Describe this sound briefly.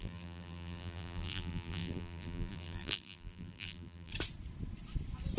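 A curved machete blade striking and cutting a thin pole by hand: several sharp knocks at irregular intervals.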